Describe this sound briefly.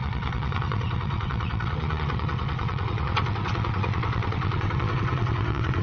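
Single-cylinder diesel engine of a Kubota RT-120 Plus two-wheel walking tractor running steadily under load as it pulls a plough through dry field soil. It grows gradually louder as it comes closer.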